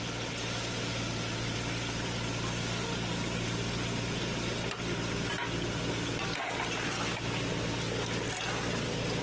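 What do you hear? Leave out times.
Chicken pieces sizzling in a large metal pot while being stirred.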